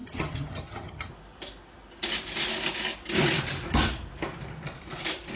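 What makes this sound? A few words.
stirring batter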